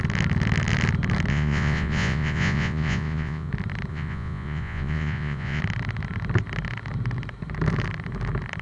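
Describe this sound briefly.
Car driving up the steel ramp and onto the ferry's vehicle deck: engine and tyre noise with a low rumble.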